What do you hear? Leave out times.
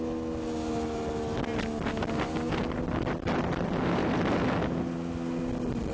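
Jet-drive outboard motor running a jon boat at speed, a steady engine note over rushing wind and water.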